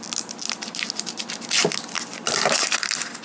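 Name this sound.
card pack wrapper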